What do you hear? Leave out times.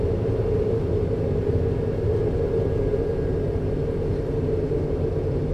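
Alstom LINT 41 H diesel multiple unit standing with its underfloor diesel engines idling: a steady low rumble.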